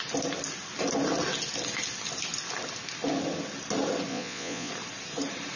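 Batter-coated peanuts deep-frying in hot oil in a steel kadai: a steady sizzling hiss with many small crackles, as a wire skimmer stirs them in the oil now and then.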